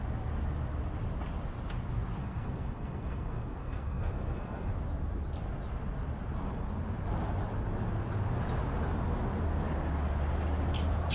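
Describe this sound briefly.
City street traffic heard from a moving bicycle.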